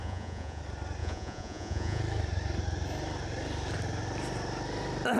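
Motorcycle engine running steadily while riding, with a brief loud pitched sound near the end.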